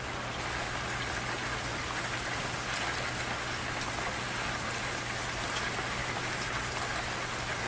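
Light rain pattering, many small drops ticking steadily, over a faint steady low hum.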